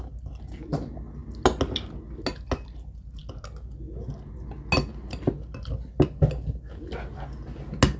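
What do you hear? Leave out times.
Metal spoons clinking and scraping against stainless steel bowls in scattered, irregular sharp clinks, with chewing between them.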